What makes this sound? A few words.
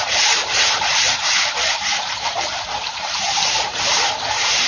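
sandpaper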